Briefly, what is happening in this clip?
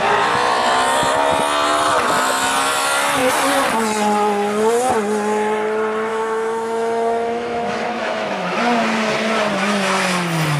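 Rally cars on a tarmac special stage, one after another: engines revving hard through the corners, the pitch climbing and dropping with each gear change and lift-off.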